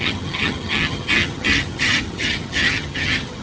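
PAA La Criatura slant double-edge safety razor with a Gillette 7 O'Clock blade scraping through lathered stubble on the neck and jaw in short, quick strokes, about three a second.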